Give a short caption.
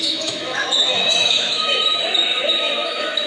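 Basketball being dribbled on a hardwood court, with repeated short bounces over steady crowd chatter in a large gym.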